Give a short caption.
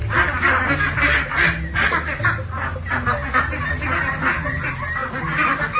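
A large flock of white domestic ducks quacking continuously, many calls overlapping into a steady din.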